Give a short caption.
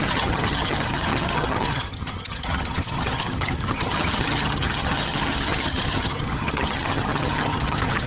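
Mountain bike riding fast down a dirt trail strewn with dry leaves: constant wind buffeting on the microphone mixed with tyre noise and the rattling clatter of the bike over bumps.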